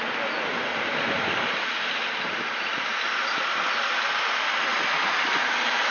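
Steam-hauled passenger train of blue 12-series coaches moving through the station, a steady rolling noise of wheels on rails.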